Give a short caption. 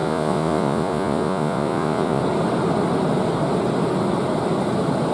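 Breaking ocean waves and whitewater washing toward the shore: a steady rush of surf, with wind on the microphone.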